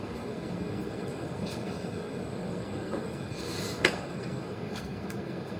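Potter's wheel running with a steady hum while a ribbon trimming tool scrapes leather-hard clay from the base of a bowl, with a few faint clicks and one sharper tick about three and a half seconds in.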